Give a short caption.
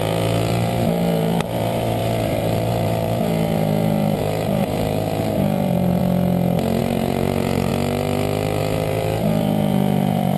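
Methanol-fuelled Briggs & Stratton Animal four-stroke kart engine racing at full throttle.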